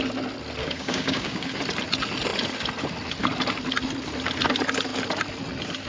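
Full-suspension mountain bike (Specialized Enduro 29er) rolling fast down a rough dirt and rock trail: a steady noise of tyres on gravel with many quick clicks and knocks from the bike rattling over stones, and wind rushing over the chest-mounted camera microphone.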